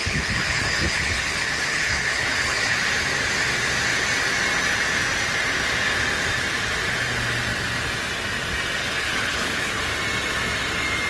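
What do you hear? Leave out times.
Boeing 737's twin jet engines running down after shutdown: a steady jet rush that slowly fades, with a thin turbine whine gliding down in pitch.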